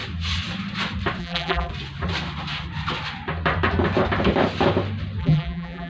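Blood pressure cuff being pulled off the arm and handled: a crackling, rustling run of fabric and hook-and-loop fastener noise, loudest about four and a half seconds in, then a single thump about five and a half seconds in, over a low steady hum.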